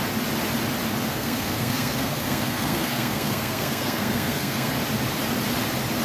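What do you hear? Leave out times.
Flash-flood torrent of muddy water surging and churning over a road crossing: a loud, steady rush of water that holds unchanged throughout.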